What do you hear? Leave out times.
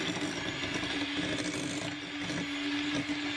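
A few scattered clinks and knocks.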